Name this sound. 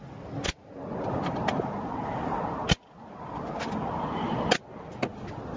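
nail gun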